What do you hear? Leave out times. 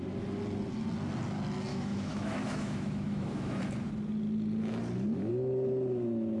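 Ferrari F50's V12 idling, with several short throttle blips that rise and fall in pitch.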